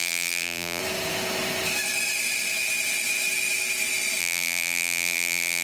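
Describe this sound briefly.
Bandsaw cutting a circle in a 1.5-inch poplar block as the blank is turned on a pivot jig: a steady high whine with a hiss.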